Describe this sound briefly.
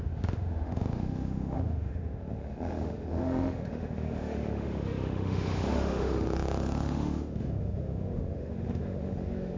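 Trail motorcycle engine revving up and down repeatedly under load, with some clattering.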